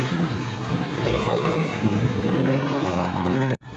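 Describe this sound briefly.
Heavy trucks passing on a road, a tractor unit's engine running loudly with a steady engine tone.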